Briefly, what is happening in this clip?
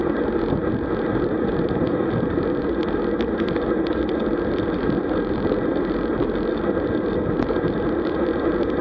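Steady rush of wind over the microphone of a camera on a road bike moving at about 45 km/h, mixed with tyre noise on asphalt.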